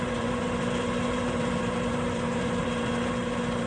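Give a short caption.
A Claas Jaguar 870 forage harvester runs steadily while chopping corn, with heavy diesel engine tones.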